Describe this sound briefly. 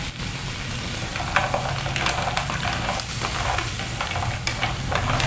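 Aromatics and green mussels sizzling in a nonstick wok while a wooden spatula stirs and scrapes them, with scattered sharp clicks.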